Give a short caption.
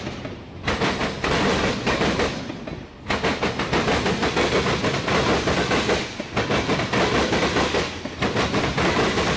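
Mixed freight train rolling past close by, its steel wheels clattering rapidly over the rail joints.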